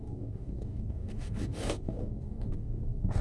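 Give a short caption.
Plaid fabric backpack and a cloth drawstring pouch being handled as the pouch is tucked into a front pocket.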